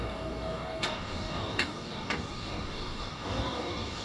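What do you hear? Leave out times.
Foundry mold rollover machine running with a steady hum while a steel flask holding a sand mold is turned over in its ring.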